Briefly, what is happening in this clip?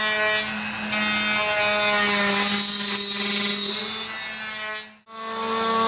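Handheld router running and cutting walnut, first through a dovetail jig.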